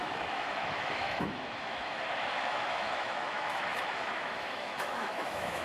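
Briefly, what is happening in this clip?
Bombardier Dash 8 Q400's Pratt & Whitney PW150A turboprop engines and propellers running steadily at taxi power as the airliner rolls along the runway.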